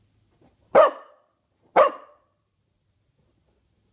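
A corgi barking twice, two sharp, loud barks about a second apart.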